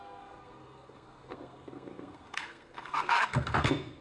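Handling noise from fitting a resistor into a small circuit board: a single sharp click about two and a half seconds in, then a louder cluster of clicks and rustles near the end.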